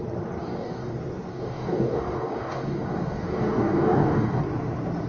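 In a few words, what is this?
engine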